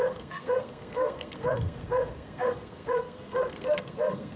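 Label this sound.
dog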